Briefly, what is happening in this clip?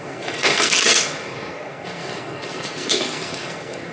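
Knife blade cutting smoked spareribs apart on a metal serving platter: irregular scrapes and clinks of steel on the platter.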